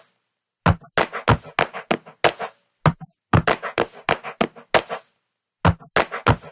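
A rapid series of sharp percussive knocks and thuds in short runs, a few hits a second, broken twice by stretches of dead silence.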